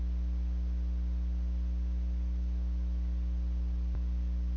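Steady low electrical mains hum with a faint hiss underneath, picked up by the recording chain. There is one faint click about four seconds in.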